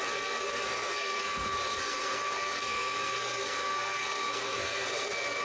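Handheld hair dryer running steadily while blowing out hair: a continuous rush of air with a steady whine over it.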